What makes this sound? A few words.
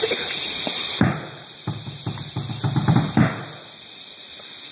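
hiss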